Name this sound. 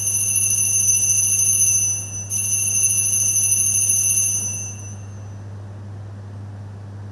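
altar bell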